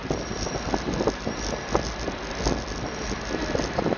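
Road and traffic noise heard from a bicycle riding through town traffic: a steady low rumble with irregular small knocks and rattles.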